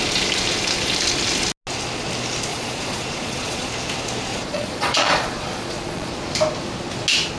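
Minced garlic frying in olive oil and butter in a nonstick pan, a steady sizzle that drops in level about one and a half seconds in. A few sharp taps stand out in the second half, the loudest about five seconds in.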